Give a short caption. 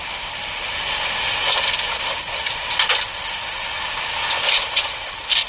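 Vehicle driving down a rough dirt trail: a steady hiss with frequent irregular rattles and knocks.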